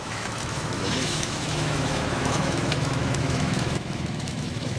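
An omelette frying in hot oil in a wok, sizzling steadily, while a metal spatula scrapes and taps against the wok now and then. A steady low hum runs underneath.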